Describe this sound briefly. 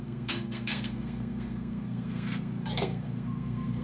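A metal spoon clinking against a stainless steel bowl set in a double-boiler pot as cheese spread is spooned in, with about five sharp clinks spread through, over a steady low hum.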